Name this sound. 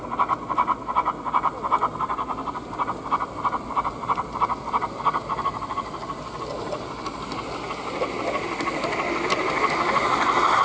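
model locomotive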